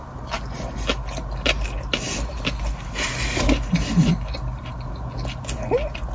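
A person biting into a Whopper burger and chewing it, heard as faint wet mouth clicks and smacks, with a couple of brief closed-mouth hums about halfway through.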